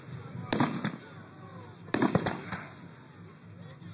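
Fireworks going off: two sharp bangs about a second and a half apart, each followed by a short trail of smaller cracks.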